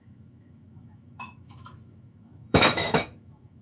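A drinking glass clinking against glass at a kitchen sink: a couple of faint taps, then one sharp clink about three seconds in that rings briefly.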